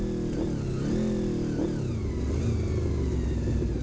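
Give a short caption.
Motorcycle engine slowing down.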